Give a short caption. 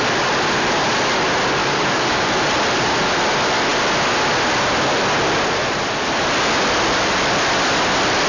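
Strings of firecrackers going off without a break.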